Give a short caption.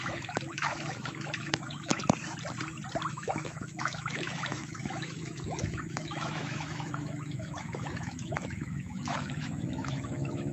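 Tilapia in a floating river fish cage splashing at the surface as they take thrown feed.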